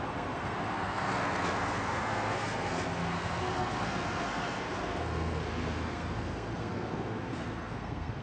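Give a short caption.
Road traffic passing below.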